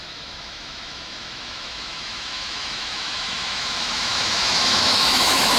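Keikyu 600 series eight-car electric train approaching and passing close by: its running noise swells steadily and becomes loud about five seconds in as the cars go past, with a faint steady whine in it.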